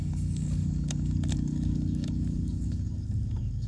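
Steady low hum of the Twin Troller boat's motor running, with scattered light clicks and knocks from a baitcasting reel being cranked.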